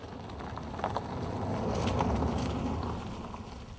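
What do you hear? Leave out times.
A vehicle on a gravel road.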